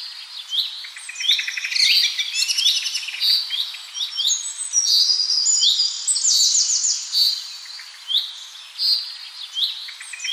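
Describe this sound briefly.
Birds singing and chirping without pause.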